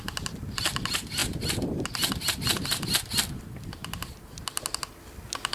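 Airsoft guns firing in rapid full-auto bursts of sharp clicks, several short bursts with a longer run of about a second near the middle.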